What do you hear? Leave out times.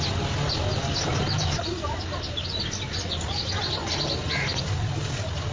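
Small birds chirping faintly in quick, irregular short high notes over a steady low hum.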